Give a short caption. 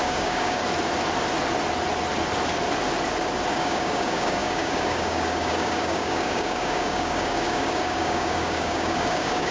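Class 37 diesel-electric locomotive (37417) idling at a standstill.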